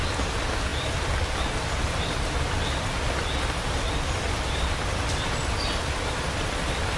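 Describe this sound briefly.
Steady rain falling.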